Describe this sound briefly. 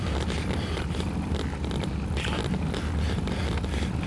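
Wind rushing over the microphone of a camera on a moving road bike, mixed with tyre and road noise.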